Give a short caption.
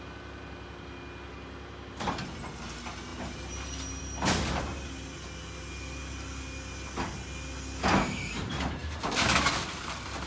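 Rear-loader garbage truck idling with a steady hum.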